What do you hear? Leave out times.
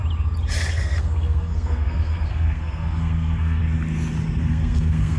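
Wind buffeting the microphone as a steady low rumble.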